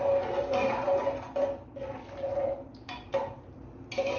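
A long spoon stirring thickening fish broth in a pressure-cooker pot, the liquid sloshing in repeated strokes. The spoon now and then clicks against the metal pot.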